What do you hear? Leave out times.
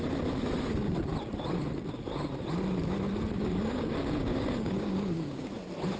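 Drivetrain of a 1:10 RC car heard from an onboard camera as it drives over grass: a motor note that rises and falls with the throttle over a steady rush of tyre and chassis noise.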